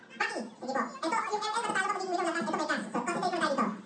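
A person's voice holding a long, wavering trilled sound that slowly falls in pitch.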